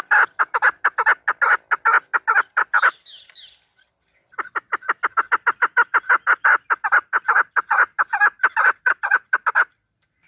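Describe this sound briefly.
Chukar partridge calling: long runs of rapid, repeated chattering notes.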